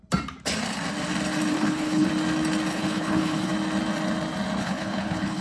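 KitchenAid BCG111ER blade coffee grinder starting with a click as its lid is pressed down, then its motor running steadily with a constant hum as the blade grinds coffee beans in the metal canister.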